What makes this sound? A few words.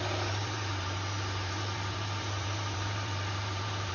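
car engine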